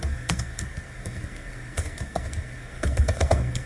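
Computer keyboard typing: quiet, irregular key clicks as a short word is typed.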